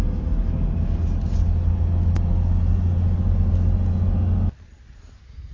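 Steady low rumble of a Toyota Land Cruiser 80-series turbo-diesel (HDJ) engine and road noise, heard from inside the cabin while driving. It cuts off suddenly about four and a half seconds in.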